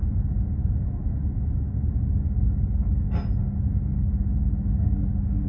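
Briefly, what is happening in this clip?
Container ship underway.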